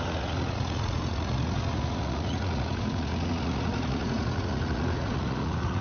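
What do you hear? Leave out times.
Belarus tractor's diesel engine running steadily while its front blade pushes soil.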